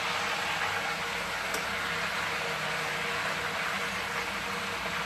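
Hot oil sizzling steadily and loudly around raw banana slices frying in a steel kadai, as the salted water added to the oil boils off; the sizzle means there is still water in the chips and they are not yet crisp.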